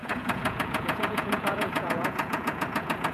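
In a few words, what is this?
diesel engine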